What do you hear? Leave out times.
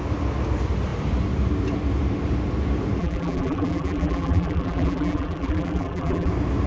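MTR M-Train car running steadily, heard from inside the car: a continuous rumble of wheels on rails with a steady hum under it.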